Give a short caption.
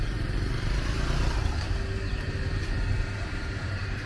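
Busy street ambience.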